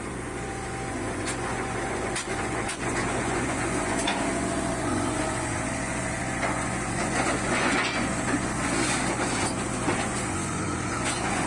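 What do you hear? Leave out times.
Old Airman AX30 mini excavator's diesel engine running steadily under hydraulic load.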